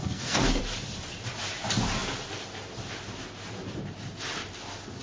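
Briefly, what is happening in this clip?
Cardboard packaging and plastic wrap being pulled and handled around a wooden shoe rack: irregular rustling, scraping and knocks.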